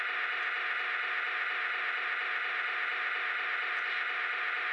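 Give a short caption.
Lionel EMD SD9 O-gauge model locomotive's onboard sound system playing a steady diesel engine idle while the model stands still.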